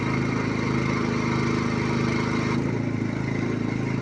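A small engine running steadily. About three seconds in, its note shifts lower and the hiss above it fades.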